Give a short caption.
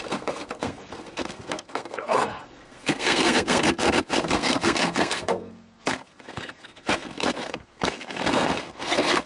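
Snow shovel scraping and chopping into a hard, frozen snowbank.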